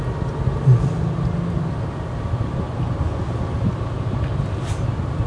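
Steady low rumble of a car heard from inside its cabin: engine hum and road noise.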